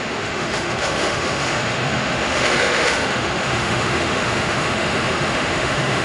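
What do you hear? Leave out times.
Sonic drill rig's engine running steadily.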